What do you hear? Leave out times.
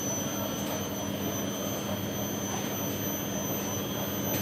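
Steady electrical hum with a thin, high-pitched whine from an energized Yaskawa AC drive and servo motor under test, with a few faint clicks.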